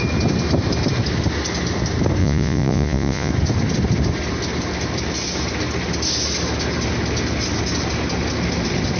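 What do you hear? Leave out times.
Freight train of oil tank wagons rolling past as it pulls away from a brief station stop.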